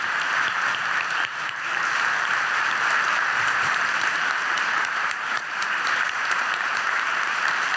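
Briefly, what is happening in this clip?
Sustained applause from a large audience: a loud, steady wash of many hands clapping that starts right after a speech ends.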